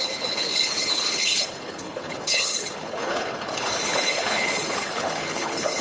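High metallic ringing and jingling in stretches of a few seconds, with a short break about one and a half seconds in and a stop near the end.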